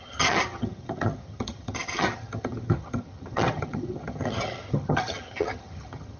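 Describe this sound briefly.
Scattered clicks and knocks of a three-prong power cord being handled and plugged into the back of a UNI-T UTP305 bench power supply.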